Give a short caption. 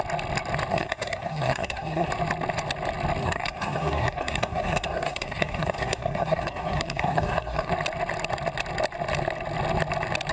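Continuous rumble and rattle of a mountain bike with little suspension rolling down a gravel fire road, picked up by a camera mounted on its handlebars, with many small knocks from the rough surface.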